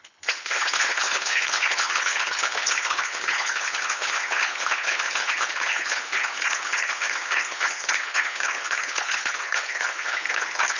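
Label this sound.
applause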